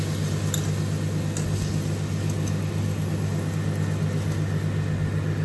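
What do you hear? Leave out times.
Microwave oven running with a steady low electrical hum, with a few faint metallic clinks from a wire strainer against a steel pot.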